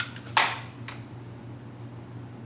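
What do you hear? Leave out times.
A run of sharp clicks and knocks from handling a VSR-11 airsoft bolt-action rifle.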